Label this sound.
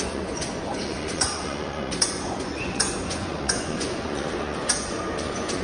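fencing blades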